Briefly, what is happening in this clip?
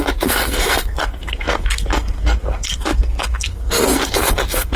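Close-miked chewing and crunching as crusty bread and soup-soaked vegetables are eaten, a steady run of crisp crunches and wet mouth clicks with louder bites several times.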